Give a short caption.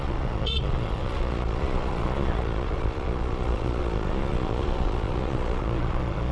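Motorcycle engine running steadily on the move, with road and wind noise.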